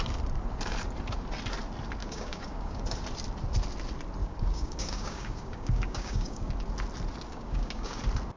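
Footsteps crunching on gravel and bark mulch with wind rumbling on the microphone, irregular crunches over a steady low rumble. The sound cuts off suddenly near the end to a faint outdoor hush.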